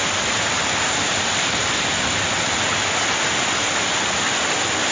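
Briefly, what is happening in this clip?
Floodwater rushing down a street in heavy rain, a loud, steady hiss of water.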